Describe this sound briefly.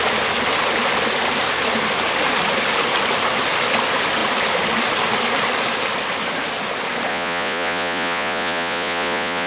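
Mountain stream running over rocks, a steady rush of water.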